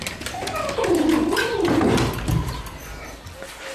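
An animal's drawn-out, wavering call that rises and falls in pitch, starting about a second in and lasting over a second, with a few light clicks of handling around it.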